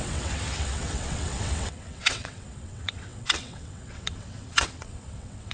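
A carbon-steel bushcraft knife shaving curls off a wooden stick, then, after a cut, the knife's spine scraped down a ferro rod in about five sharp strikes, roughly one a second.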